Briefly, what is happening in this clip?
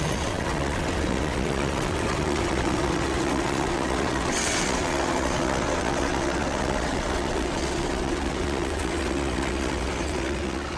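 Diesel train on a heritage railway.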